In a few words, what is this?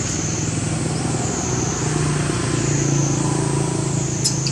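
insects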